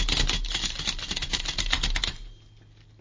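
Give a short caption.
Facit C1-13 mechanical calculator's mechanism clattering as it is worked over and over.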